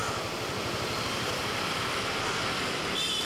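Hot oil frying and sizzling on a large flat iron tawa, over a steady noisy rumble. A brief high squeak sounds a little past two and a half seconds in.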